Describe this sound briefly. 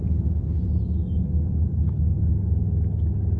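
A motor running steadily at constant speed, a low rumble with a hum in it.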